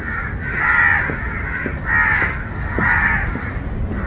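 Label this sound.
bird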